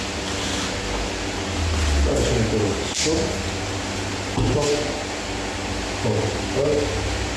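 Two grapplers moving and gripping on foam mats, with one sharp slap about halfway through, the loudest sound here. A man speaks a few short words of instruction in Polish.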